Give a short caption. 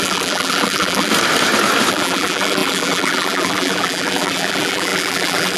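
Model railway train running on the track.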